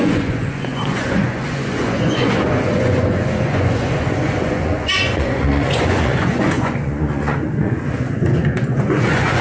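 Dover hydraulic elevator cab running, a faint steady hum inside the cab, with a short squeak about five seconds in.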